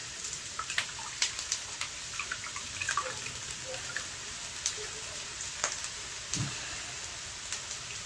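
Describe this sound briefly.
Melted beeswax ladled into a mesh screen strainer: faint dripping and trickling, with light scattered clicks of the metal ladle against the strainer.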